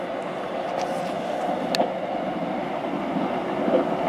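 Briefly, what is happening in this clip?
A train running past on the rails: a steady rumble with a few sharp clicks from the wheels.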